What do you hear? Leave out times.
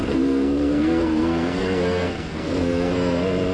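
Dirt bike engine under way, its pitch repeatedly climbing and dropping as the throttle is worked through the trail riding.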